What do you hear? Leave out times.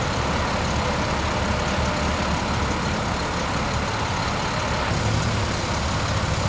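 International bucket truck's diesel engine idling steadily.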